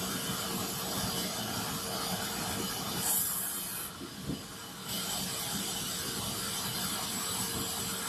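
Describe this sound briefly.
A large bandsaw runs and cuts through tree logs: the hissing rasp of the blade in the wood comes and goes with each cut, over the machine's steady hum.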